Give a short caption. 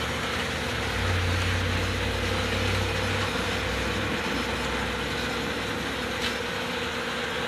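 Model trains running on a tabletop layout: a steady whir and rumble of small electric motors and wheels on the track, with a steady hum underneath.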